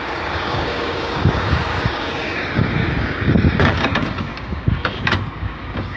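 Diesel engine of a Volvo EC210BLC excavator running steadily, with a series of low knocks and thumps from about one and a half seconds in and a few sharp clicks near the middle.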